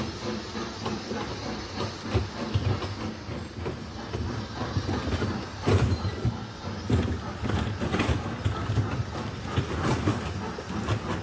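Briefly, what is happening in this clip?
Sound of a train running on rails, its wheels clicking and knocking irregularly over the track.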